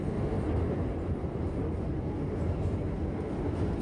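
Bombardier R142 subway train running on the rails, a steady rumble of wheels and car body with a few faint clicks near the end.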